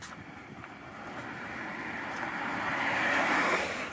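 A car passing on the road close by: tyre and road noise builds steadily for a couple of seconds, then drops away suddenly near the end.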